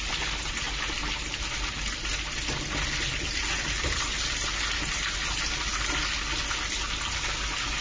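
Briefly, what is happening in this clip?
Food frying in hot oil in a frying pan.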